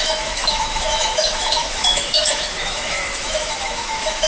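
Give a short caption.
Sheep and lambs bleating in a flock.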